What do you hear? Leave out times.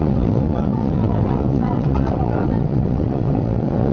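CP 9500-series narrow-gauge diesel railcar running along the line, heard from the front cab: a steady, loud running noise from the engine and the wheels on the rails.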